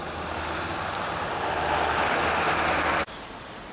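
Steady rushing, hissing noise that grows louder over about three seconds, then cuts off abruptly and leaves a quieter outdoor background.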